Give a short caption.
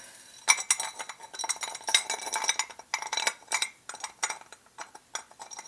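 Irregular metal clinks, taps and knocks from a Harley-Davidson Shovelhead rocker box being taken apart by hand: rocker arms, spacers and shims knocked loose and set down on the bench.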